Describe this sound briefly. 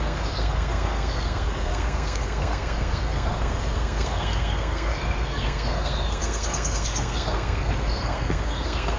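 Birds calling over a steady outdoor hiss.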